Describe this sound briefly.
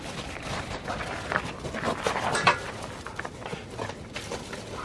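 Paws of a Siberian husky and an Alaskan malamute running and scuffling in crusty snow as the dogs play: irregular crunching steps.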